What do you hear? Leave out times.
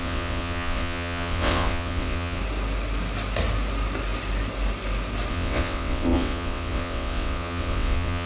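Sugar syrup boiling steadily in a pot.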